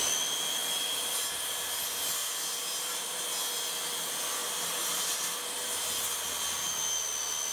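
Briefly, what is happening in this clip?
DeWalt corded circular saw running with its blade cutting through a wooden 2x2 board: a steady motor whine over the noise of the cut.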